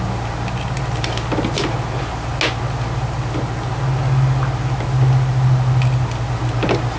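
A few light clicks of alligator-clip test leads being handled and clipped together, the sharpest about two and a half seconds in, over a steady low hum.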